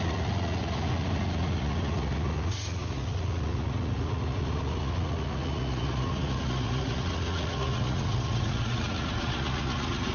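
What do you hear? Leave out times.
MBTA HSP-46 diesel locomotive standing and running, a steady deep engine drone.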